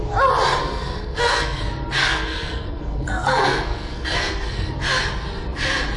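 A woman's short, sharp gasps, about one a second, over a steady low hum.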